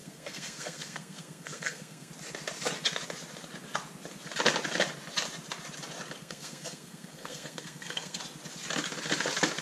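Cardboard packaging being handled: scraping and rustling as a small box's cardboard sleeve is slid apart from its inner box, louder about halfway through and again near the end.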